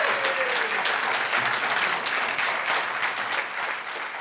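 A large audience giving a standing ovation: dense, many-handed applause that fades away toward the end.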